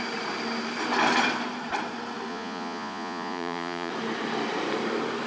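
Diesel engines of dump trucks and a Hyundai 220 excavator running steadily, with a short, loud rush of noise about a second in.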